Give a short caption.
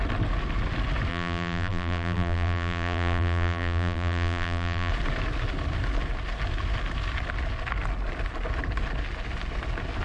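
Wind rushing over the microphone and tyres rolling on the trail during an e-bike ride. It is a steady, loud noise with a few faint steady hums running through it.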